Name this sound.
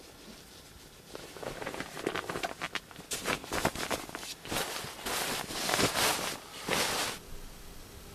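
sleeping bag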